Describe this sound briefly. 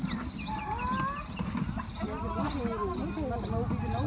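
Several people's voices calling and chattering at a distance, overlapping, with no clear words, over a steady low rumble.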